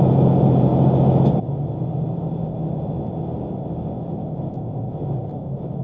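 Steady drone of a semi-truck's engine and road noise heard inside the cab, with a strong low hum. About one and a half seconds in it drops abruptly to a quieter drone of the same kind.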